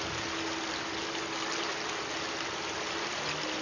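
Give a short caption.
Steady rushing noise of moving water around a small boat on floodwater.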